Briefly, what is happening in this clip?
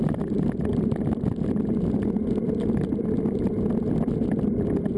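Zero FX electric motorcycle under way: a loud, steady rumble of wind and road noise.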